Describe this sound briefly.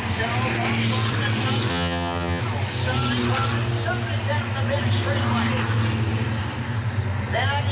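A pack of Six Shooters-class short-track stock cars racing around the oval, engines running hard together, with cars passing by again and again. A loudspeaker voice carries indistinctly over the engines.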